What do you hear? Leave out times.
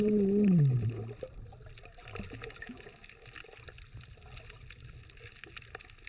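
Water noise heard through a submerged camera: sloshing and bubbling.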